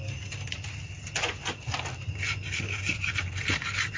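Knife blade cutting and shaving thin strips of carrizo cane: a faint series of short, uneven scraping strokes, coming thicker in the second half.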